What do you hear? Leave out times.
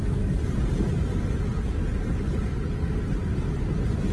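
Steady low road and engine rumble heard inside a car's cabin while driving at highway speed.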